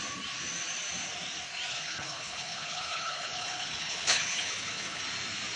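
Small toy quadcopter with propeller guards in flight: a steady, high whirring hiss from its motors and propellers, the whine rising and falling slightly as it moves. A single sharp click about three quarters of the way through.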